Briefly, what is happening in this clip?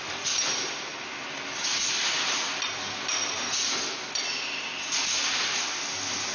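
Automatic rebar mesh welding machine running.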